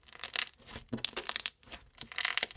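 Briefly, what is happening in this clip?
Crunchy blue slime with small white beads pressed and squeezed by hand, giving crisp crackling pops.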